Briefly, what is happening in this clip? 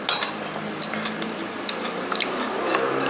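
A person chewing a mouthful of food, with a few sharp clicks scattered through.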